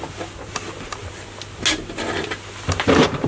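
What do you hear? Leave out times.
Rummaging through a cupboard of clothes and gear.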